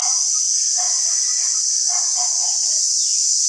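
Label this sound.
animal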